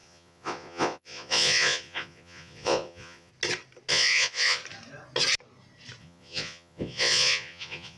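A metal spoon scraping and clinking against a baking dish as it tosses oiled potato slices, in irregular strokes with a few louder scrapes among them.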